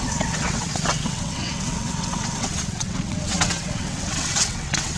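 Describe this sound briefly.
Outdoor ambience: a steady low rumble.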